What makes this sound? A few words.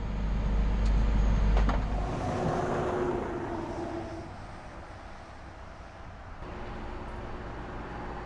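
fire engine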